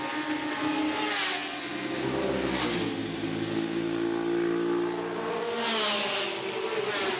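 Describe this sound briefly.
Several supersport motorcycles with open race exhausts passing one after another, their engines repeatedly rising and falling in pitch, with overlapping engine notes as they take a bend.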